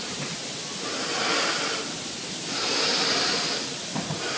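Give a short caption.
A man breathing slowly and evenly through his nose as he recovers after a set of goblet squats.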